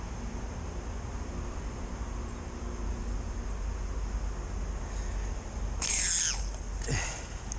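Insects chirring steadily over a low outdoor rumble. About five and a half seconds in, a shot from a fishing slingshot: a sharp release, then fishing line whirring off the reel in two falling sweeps, followed by a few sharp clicks near the end.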